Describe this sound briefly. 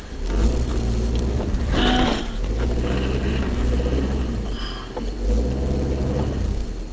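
Toyota RAV4 driving up a snowy dirt trail, heard from inside the cabin: a low rumble of engine and tyres that swells and eases, with a few sharp knocks from the bumps.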